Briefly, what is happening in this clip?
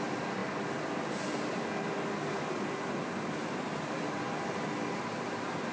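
Five-axis CNC router running as it carves a sculpted head, its spindle and axis motors giving faint steady tones over the constant noise of a busy exhibition hall.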